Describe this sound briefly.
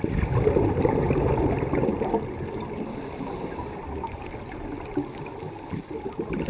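A scuba diver breathing through a regulator.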